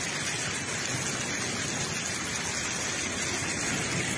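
Steady rushing of water, an even hiss with no breaks, from rain or meltwater after a hailstorm.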